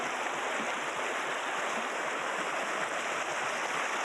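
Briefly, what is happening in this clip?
River water rushing over shallow stony rapids around a bamboo raft, a steady loud rush.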